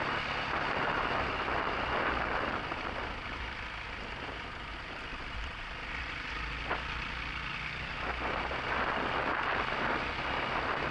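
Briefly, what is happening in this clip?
Wind buffeting a helmet-mounted camera's microphone in uneven gusts, over the low, steady running of a trail motorcycle's engine.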